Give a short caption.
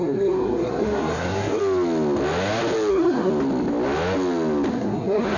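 Honda CBR250RR SP's parallel-twin engine revved through an R9 H2 Series full-system stainless aftermarket exhaust.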